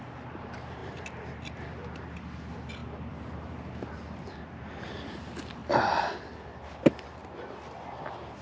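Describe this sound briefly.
Metal garden rake scratching seed into tilled rocky clay soil: faint scrapes and small clicks of the tines against soil and stones over a steady hiss.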